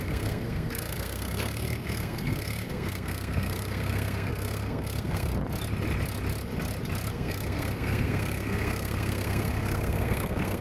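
Tractor's diesel engine running steadily with an even low drone while it pulls a rigid tined cultivator through hard soil.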